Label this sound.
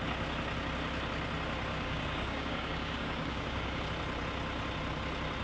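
truck engine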